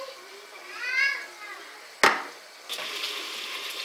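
Lamb pieces frying in hot oil in a pan: a steady sizzle sets in about three seconds in. Before it come a short high wavering call about a second in and a single sharp knock, the loudest sound, a little after two seconds.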